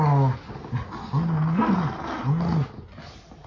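Dog play-growling in a tug of war over a plush toy: three growls, the middle one rising briefly in pitch, dying away near the end.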